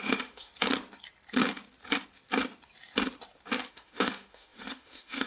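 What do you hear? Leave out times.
Hard clear ice being bitten and chewed close to the microphone.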